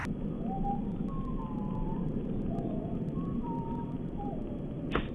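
Wind rumbling on the microphone, then a single sharp crack about four and a half seconds in as a golf club strikes the ball off the tee.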